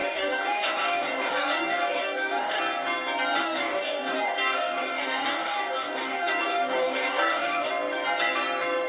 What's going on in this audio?
Soundscapes > Urban
A morning bell ringing recording of a local church. Edited in RX11.